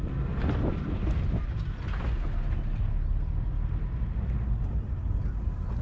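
Open safari jeep driving, its engine and tyres making a steady low rumble, with wind buffeting the microphone and a few knocks and rattles from the body.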